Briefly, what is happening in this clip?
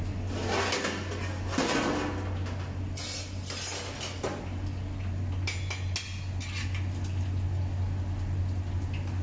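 Metal perforated skimmer scraping and knocking against a large metal cooking pot while rice is stirred and turned, in irregular clinks and scrapes. A steady low hum runs underneath.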